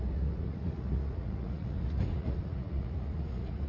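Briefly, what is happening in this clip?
Washington Metro railcar running slowly as it pulls into a station, a steady low rumble from the wheels and running gear heard from inside the car.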